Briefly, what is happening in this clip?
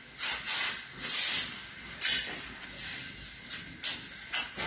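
A hand stroking and rubbing a tabby cat's fur: a run of about nine short, breathy swishes, some in quick pairs.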